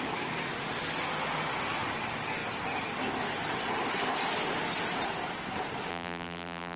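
Mixed road traffic moving slowly past: a flatbed truck, cars and motorcycles running, heard as a steady wash of engine and tyre noise.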